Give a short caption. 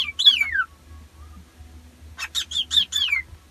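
Cockatiel chattering and whistling: several runs of quick repeated chirps, broken by single whistled notes that rise and fall.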